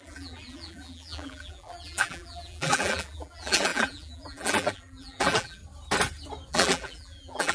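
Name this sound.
hoe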